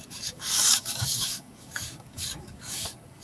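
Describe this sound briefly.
Wax crayon drawn across a paper plate in short zigzag strokes.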